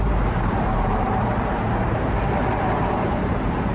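Steady outdoor background noise with faint, short high-pitched chirps repeating irregularly, about two a second.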